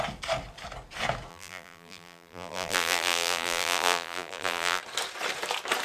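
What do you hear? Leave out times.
Dry granola mix (oats and nuts) rustling and scraping in a large frying pan as it is poured in and stirred with a wooden spatula, with a stream of small clicks and short pauses between strokes.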